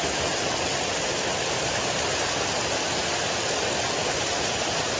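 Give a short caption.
Water gushing steadily from inlet spouts into a concrete trout pond, mixed with the splashing of trout thrashing at the surface for feed.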